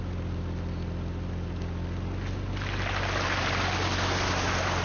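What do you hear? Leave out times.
An SUV's engine running at low speed.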